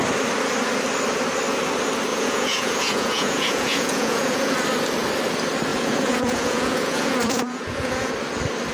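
Western honeybee colony buzzing steadily from an opened hive, a dense wavering hum, stirred up as its frames are lifted out. A few sharp knocks of wooden frames and the frame grip against the hive box, the loudest about seven and a half seconds in.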